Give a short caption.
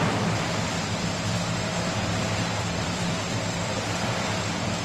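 Snack-coating line running.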